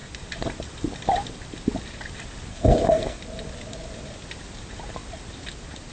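Muffled underwater handling sounds as a speared fish is hauled in along the spear shaft: a few short knocks and rubs, the loudest about three seconds in, over faint scattered clicking.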